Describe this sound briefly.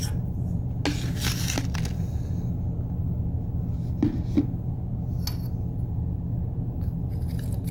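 Lab containers being handled: a metal spatula scraping inside a plastic bottle of solid potassium chlorate, with scattered clicks and small glass clinks, over a steady low hum.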